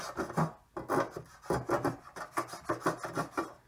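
Flat hand file rasping over the sheet-metal electrical panel cover in quick repeated strokes, about three a second, filing down the burrs left where the drill bit came through.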